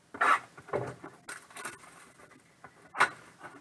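Cardboard trading card box being handled and opened by hand: a run of short scrapes and rustles, with a sharper one near the end.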